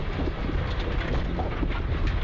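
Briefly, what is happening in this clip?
In-car sound of a rally car at speed on a gravel forest road: the engine running under a loud, steady rush of tyre and gravel noise, with many sharp clicks of stones striking the car.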